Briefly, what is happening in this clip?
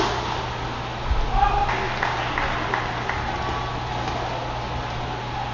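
Badminton play in a hall.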